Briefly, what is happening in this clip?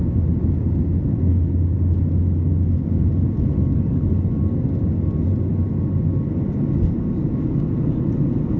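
Boeing 737 jet engine and airframe noise heard from inside the passenger cabin next to the wing engine.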